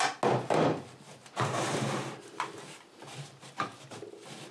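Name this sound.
screwdriver scraping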